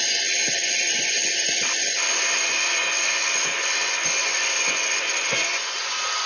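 Electric angle grinder cutting into a metal part clamped in a vise with an abrasive disc, a steady high grinding whine. Near the end the disc comes off the metal and the grinder winds down as it is switched off.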